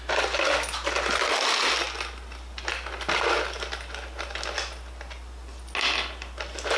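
Irregular rustling and scraping handling noises in several short bursts, with a few light clicks between them.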